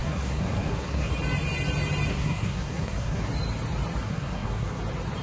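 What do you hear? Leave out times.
Road traffic wading through a flooded street: engines running with a steady low rumble, and tyres splashing through standing water.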